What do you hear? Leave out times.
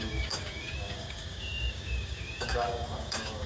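Spoons and cutlery clicking against plates and dishes now and then during a meal, over a steady drone of insects.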